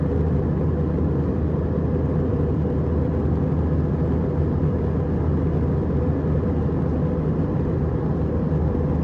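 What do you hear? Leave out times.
Steady cabin drone of an Airbus A319-100 in flight, heard from inside the cabin: engine and airflow noise, deep and unchanging.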